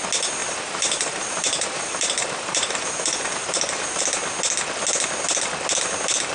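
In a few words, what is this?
reed switch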